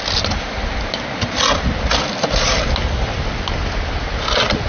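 Shovel scraping into sand and tipping its load into a metal wheelbarrow: a few gritty scrapes, one near the start, one just under two seconds in, and a longer one near the end, with small knocks between.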